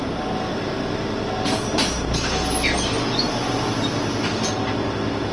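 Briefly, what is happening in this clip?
Inside a Solaris Urbino 8,9 LE city bus while it drives: steady engine and road rumble.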